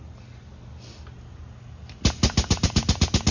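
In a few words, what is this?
grease gun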